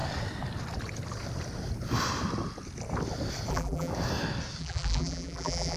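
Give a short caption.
Wind buffeting the microphone over choppy sea, with water slapping and splashing around a water skier waiting in the water with ski tips up.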